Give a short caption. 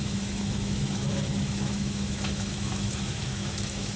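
Chopped onions and green chillies sizzling as they fry in oil in a nonstick kadai, with scattered sharp clicks and pops over the steady frying noise.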